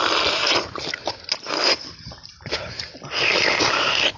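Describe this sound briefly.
Biting and chewing the soft flesh of tender palmyra fruits (ice apples), in irregular bursts.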